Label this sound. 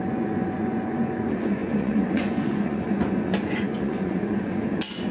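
hammer and anvil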